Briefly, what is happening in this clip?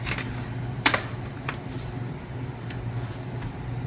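Plastic palm rest of a Lenovo G50 laptop being pressed down onto the chassis, its clips snapping into place: a few sharp clicks.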